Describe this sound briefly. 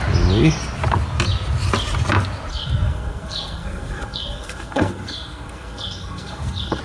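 Scattered light clicks and knocks of hard plastic parts and a screwdriver as a vacuum cleaner's casing is opened and its motor lifted out.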